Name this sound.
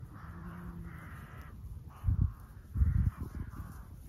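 crow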